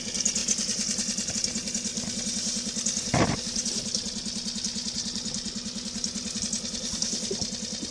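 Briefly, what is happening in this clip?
Outboard motor idling steadily with a fast, even pulse. A few short knocks and rustles from handling the fish in the landing net stand out over it.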